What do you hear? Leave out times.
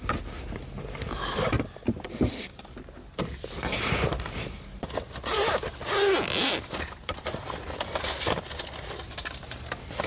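Irregular rustling, scraping and clicking handling noises over a low steady rumble.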